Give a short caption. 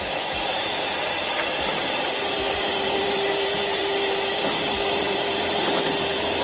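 Electric hand mixer running steadily, its beaters whisking egg and oil into mayonnaise in a plastic tub as the oil is added by the spoonful.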